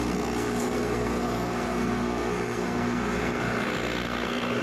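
Breville Barista Express espresso machine's vibratory pump running with a steady hum as it pulls a double shot, building full brew pressure normally.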